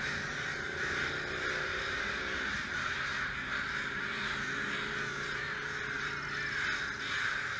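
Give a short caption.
A flock of American crows cawing over one another without pause, a dense chorus of many birds at once.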